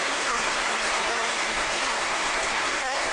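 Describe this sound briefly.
Large concert audience applauding steadily and loudly, a dense, even clapping.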